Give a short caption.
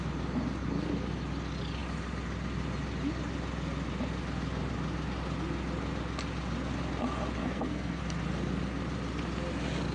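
Cat purring steadily while its back is stroked by hand, over a steady low outdoor rumble, with a few light clicks.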